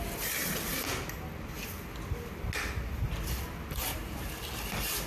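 Handling of a red fiberglass telescopic landing-net handle: the tube sections rubbing and sliding against each other in a few short swishes, with light clicks and knocks, the sharpest about a second in.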